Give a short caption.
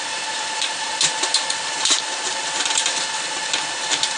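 Hands working electrical wires on a fluorescent light fixture, cutting and handling them.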